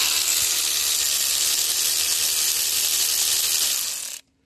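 Red cordless power tool running on a long socket extension, spinning a bolt out of a Mercedes M272 V6's oil filter housing. A loud, steady whirring that starts suddenly and runs about four seconds, then fades and stops.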